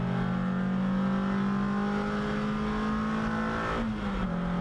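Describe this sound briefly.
Race car engine heard from inside the stripped, caged cabin under hard acceleration.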